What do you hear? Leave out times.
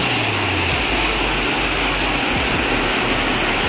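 Small waterfall pouring into a shallow rock pool: a steady rushing of falling water.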